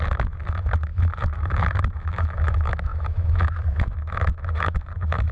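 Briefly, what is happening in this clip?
Wind buffeting the microphone of a mast-mounted action camera on a windsurfer sailing at speed, a heavy low rumble with constant gusty spikes, mixed with the rush of water spray off the board.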